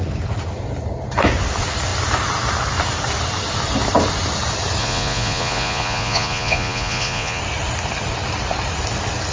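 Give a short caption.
Paratha frying in oil in a pan, a soft steady sizzle.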